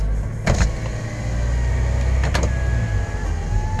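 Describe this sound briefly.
Car engine running, heard from inside the cabin as a steady low rumble.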